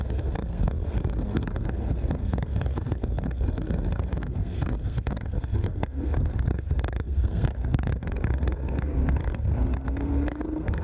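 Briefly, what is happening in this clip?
Alfa Romeo Autodelta 2.5 V6 of a vintage racing hydroplane running steadily under way, heard from the bow.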